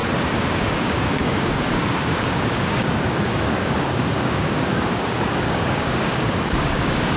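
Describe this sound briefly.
Steady, even rushing background noise of the outdoors, with no distinct events in it.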